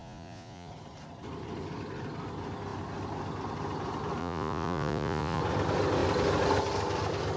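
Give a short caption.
Tour bus engine running close by, with a low rumble.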